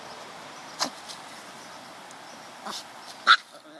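A small dog gives three short, sharp barks over a steady background hiss; the last bark, near the end, is the loudest.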